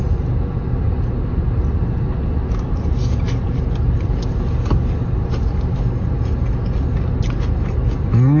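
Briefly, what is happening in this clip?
Close-up chewing and biting of food, with scattered small mouth and chopstick clicks over a steady low hum.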